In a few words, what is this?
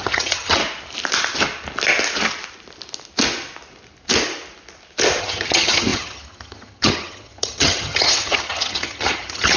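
slime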